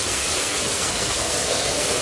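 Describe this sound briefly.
Steady rain.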